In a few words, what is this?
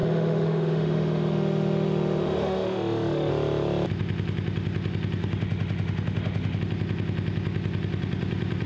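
motorcycle engine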